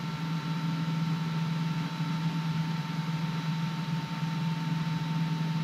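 Steady drone of a Beechcraft Debonair's six-cylinder piston engine and propeller during an approach descent, heard faintly under an even hiss with a few thin steady high whine tones.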